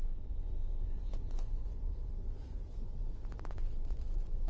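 Low, steady rumble of road and engine noise heard inside the cabin of a Hyundai Creta 1.6 diesel driving slowly over a rough dirt road. A few light clicks come through, a couple about one and a half seconds in and a quick cluster about three and a half seconds in.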